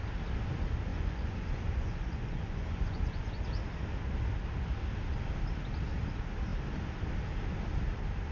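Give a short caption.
A car driving along a country lane, heard from on board: a steady low rumble of road and engine noise.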